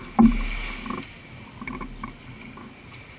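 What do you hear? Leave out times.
Small waves lapping and splashing around an inflatable boat in shallow water, with scattered light knocks from the boat.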